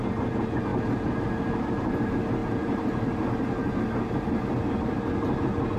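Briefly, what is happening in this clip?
Caterpillar D6 bulldozer travelling, its diesel engine running steadily under the clatter of its steel tracks, with a steady whine over it.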